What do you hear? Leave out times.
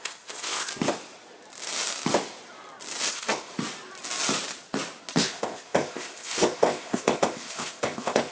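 Aerial fireworks going off in rapid succession: a string of sharp bangs as shells burst, with a hiss between them.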